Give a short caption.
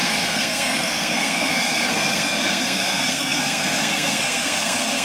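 Eurocopter AS350B2 AStar helicopter's Arriel turboshaft engine spooling up during start-up, a loud steady turbine whine rising slowly in pitch as the main rotor turns slowly and gathers speed.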